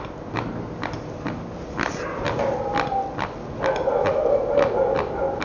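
Regular light ticking, about two or three clicks a second, with a faint muffled sound joining in over the second half.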